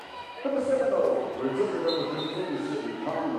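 Indistinct voices and crowd noise in an indoor volleyball arena between points, with a volleyball bounced on the hardwood court.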